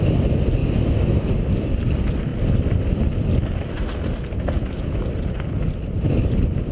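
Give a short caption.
Mountain bike descending a gravel track.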